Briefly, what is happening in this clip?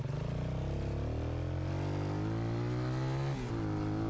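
A motor vehicle's engine idles with a fast, rough beat.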